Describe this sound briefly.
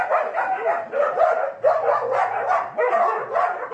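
A pack of dogs barking and yipping over one another in a continuous loud din.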